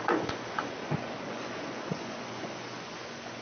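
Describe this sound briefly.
Shrimp and vegetable skewers sizzling on a hot gas grill.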